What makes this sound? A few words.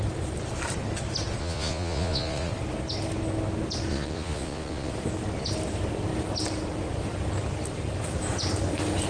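bird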